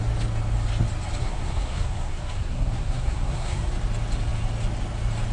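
Tractor engine running steadily while pulling a seed drill, a loud, even hum.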